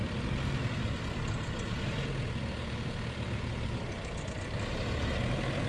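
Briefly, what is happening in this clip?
Mitsubishi Triton pickup's engine running low and steady as the truck crawls over a rutted dirt off-road track.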